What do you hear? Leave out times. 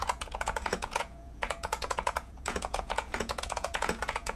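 Fast, continuous typing on a Dustsilver D66 mechanical keyboard with Gateron Brown tactile switches.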